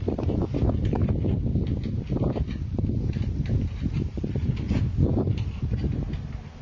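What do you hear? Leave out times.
Wind buffeting the microphone in an irregular low rumble, with faint scattered clicks of a North American porcupine gnawing at a wooden board.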